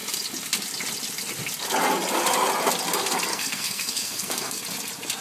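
Pasta cooking water being poured out of the pot to drain the pasta, gushing and splashing. It swells up about one and a half seconds in.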